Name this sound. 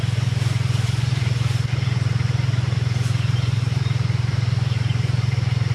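hum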